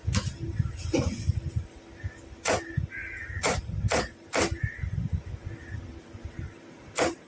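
Sharp mechanical clicks of the hand key that switches a Morse signalling lamp on and off, about eight at uneven spacing as dots and dashes are flashed, over a low rumble.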